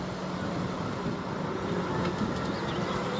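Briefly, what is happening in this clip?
Concrete mixer truck running steadily, a loud rumble with a low hum.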